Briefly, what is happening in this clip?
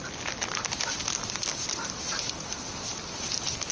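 Footsteps crunching and scuffing on a gritty asphalt lane as people walk a dog on a leash: a dense, irregular run of small clicks over a steady high hiss.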